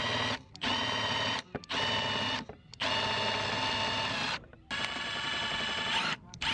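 Milwaukee M18 Fuel cordless drill boring mounting holes through the bumper for a carbon fiber lip. It runs in about seven short bursts with brief pauses, each a steady whine that rises quickly to full speed; the last two near the end are shorter.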